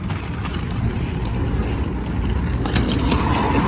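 City street ambience: a steady low rumble of traffic, with a few light knocks.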